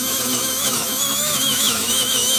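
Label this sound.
electric drill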